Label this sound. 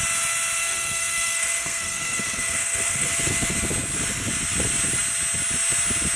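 rotary tool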